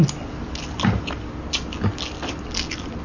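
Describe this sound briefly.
Close-up crunching bites and chewing of oven-baked, crisp shrimp toast (menbosha).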